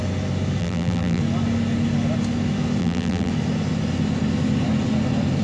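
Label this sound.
vehicle engine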